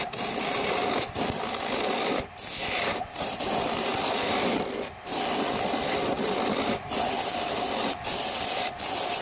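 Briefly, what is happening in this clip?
Wood lathe running steadily while a hand-held turning chisel cuts a spinning mahogany blank: a hissing scrape in long passes, broken by short pauses with only the lathe's hum.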